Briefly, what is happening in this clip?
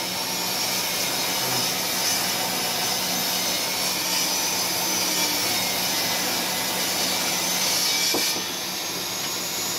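Ridgid table saw running steadily while ripping a wooden board along the fence.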